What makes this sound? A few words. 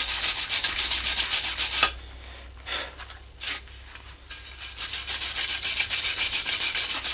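MIG welder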